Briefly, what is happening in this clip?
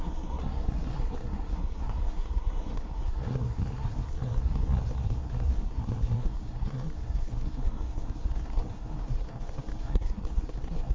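Truck engine and road noise heard from inside the cab while cruising on a highway: a steady, loud, deep drone with a faint steady whine above it.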